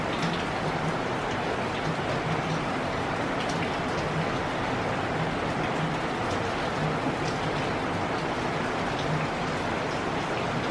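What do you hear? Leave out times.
Steady rain, with water running off a roof edge in streams and scattered sharper drips among the even hiss.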